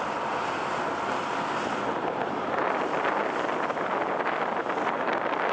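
Wind buffeting the microphone on the deck of a moving ferry, over the steady rush of water along the hull. It grows a little louder about two and a half seconds in.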